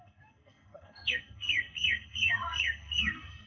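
A bird chirping: a run of about six quick, high chirps, each falling in pitch, starting a little over half a second in and ending shortly before the close.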